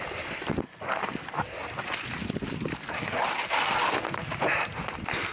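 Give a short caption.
Mountain bike rolling down a rough dirt trail.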